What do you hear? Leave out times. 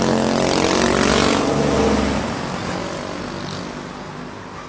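Street traffic.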